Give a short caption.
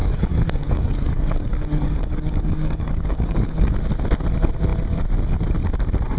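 Mazda MX-5 Mk1's naturally aspirated 1.8-litre four-cylinder engine heard from inside the open cockpit, pulling hard under full throttle. The revs climb and drop back at the gear changes.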